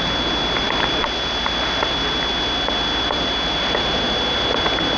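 Irregular sharp clicks, about two a second and unevenly spaced, the loudest about a second in, over a steady hiss with a thin high whine.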